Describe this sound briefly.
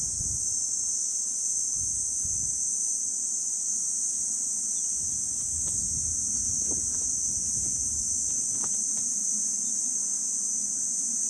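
Steady, high-pitched chorus of insects trilling, with occasional low rumbling in the background.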